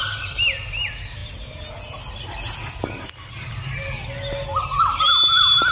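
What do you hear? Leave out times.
Birds calling.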